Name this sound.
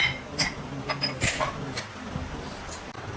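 hammer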